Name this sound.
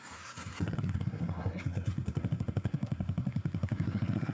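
motorcycle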